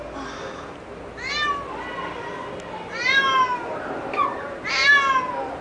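Cat meowing: four short meows about two seconds apart, each falling in pitch at its end.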